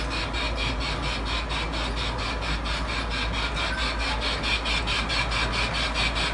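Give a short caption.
Large-scale model steam locomotive and its wagons running along the track: motor, gears and wheels running with a fast, even ticking, growing louder as the train comes closer.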